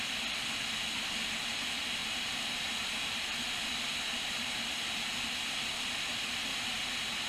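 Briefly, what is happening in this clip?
Cessna O-2A in steady cruise flight: the constant drone of its push-pull twin piston engines and propellers, mixed with a heavy rush of air over the camera mounted outside on the airframe.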